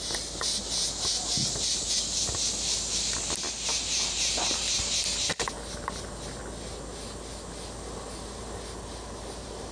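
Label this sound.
insect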